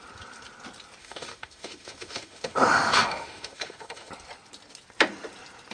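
Small scattered metal clicks and ticks of a 5/8 wrench working a tight power-steering (hydro boost) line fitting loose a little at a time. A louder scraping noise comes about three seconds in, and a sharp click shortly before the end.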